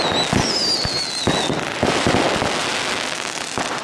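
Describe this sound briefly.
Aerial fireworks going off in rapid succession: a near-continuous string of bangs and crackles, with repeated warbling whistles that fall in pitch.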